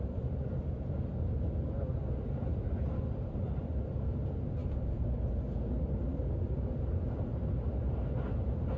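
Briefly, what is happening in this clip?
Running noise of an E531-series electric train at speed, heard from inside the carriage: a steady rumble of wheels on rail, with a faint steady hum over it.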